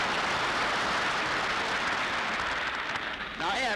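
Studio audience laughing and applauding, a steady wash of noise that eases off near the end as a man starts talking.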